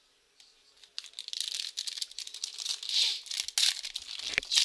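Foil trading-card pack wrapper being crinkled and torn open by hand, starting about a second in, a dense crackling with many sharp clicks.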